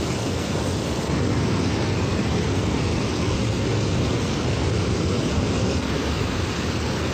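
Loud, steady rush of river water pouring over a waterfall and through rapids.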